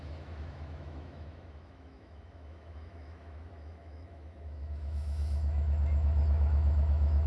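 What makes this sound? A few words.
diesel locomotive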